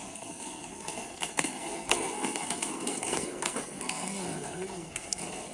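Low chatter of a crowd of children, with a few faint voices, over a steady rough hiss and scattered clicks and taps.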